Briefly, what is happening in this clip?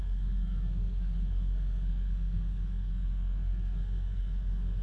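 Idling car engines with a low, steady rumble.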